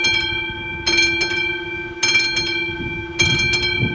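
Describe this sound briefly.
Level-crossing warning bell.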